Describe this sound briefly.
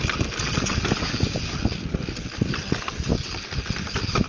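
Yeti SB4.5 mountain bike running fast down a rough dirt trail: a dense low rumble from the tyres and the rushing air, broken by many quick knocks and rattles as the bike goes over the bumps.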